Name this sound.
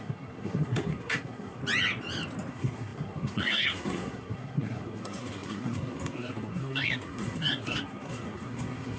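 cockatiel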